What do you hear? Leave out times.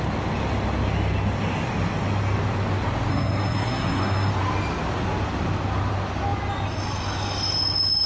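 Diesel railcars (a JR Shikoku 1000-series car coupled to a Tosa Kuroshio 9640-series car) rolling into the platform with their diesel engines running in a low steady drone.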